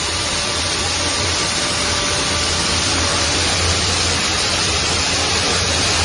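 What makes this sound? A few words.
water spray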